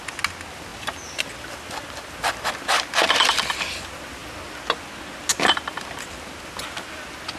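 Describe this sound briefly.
Kitchen knife slicing a red cabbage on a wooden chopping block.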